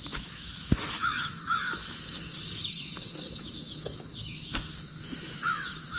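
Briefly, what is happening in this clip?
Riverside outdoor ambience: a steady high insect drone.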